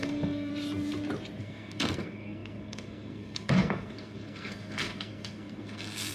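A few knocks and clicks from handling at a salon shampoo bowl, the loudest a thump about four seconds in, over a steady low hum. A brief steady tone sounds near the start.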